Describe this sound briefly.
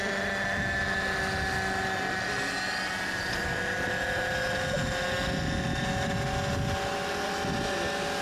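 Saito four-stroke model aircraft engine in an RC Hawker Hurricane, running steadily.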